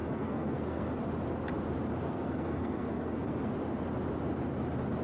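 Steady tyre and road noise with a low engine drone, heard inside a car cabin cruising at highway speed.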